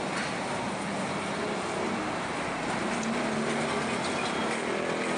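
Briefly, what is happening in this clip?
Historic Lisbon tram running on street rails amid traffic noise.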